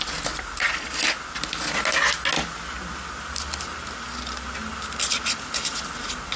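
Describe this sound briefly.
Origami paper being folded and creased by hand: crisp crackles and taps.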